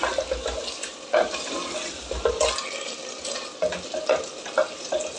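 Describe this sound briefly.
Wooden spoon stirring and scraping thick chicken-and-spinach curry in a clay handi, with irregular light knocks of the spoon against the pot, as the curry fries in its oil at the bhunai stage.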